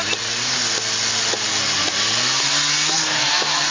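A small petrol engine running, its pitch slowly dropping and rising again as the revs change.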